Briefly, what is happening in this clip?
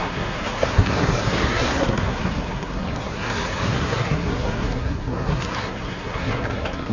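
Steady wind buffeting the microphone over choppy sea, with waves washing and slapping against a small boat's hull.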